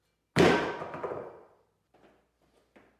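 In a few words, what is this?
weight plate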